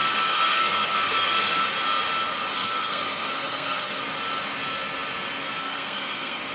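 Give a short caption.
Boeing C-17 Globemaster III's four Pratt & Whitney F117 turbofan engines running at taxi power as the airlifter rolls past.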